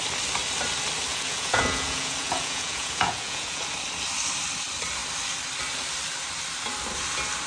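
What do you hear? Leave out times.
Freshly added pineapple sizzling steadily in hot oil in a frying pan as it is stirred.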